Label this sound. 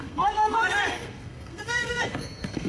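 cricket bat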